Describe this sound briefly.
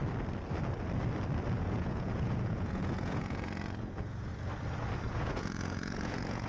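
Motorcycles cruising at highway speed: engine running steadily under heavy wind noise on the microphone.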